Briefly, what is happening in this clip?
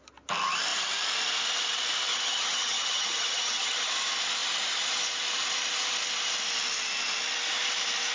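Parkside PZKS 2000 B2 sliding compound mitre saw, a 2000 W motor driving a 24-tooth blade, running with a steady whine and cutting through a 65 mm thick softwood board at its maximum cutting height.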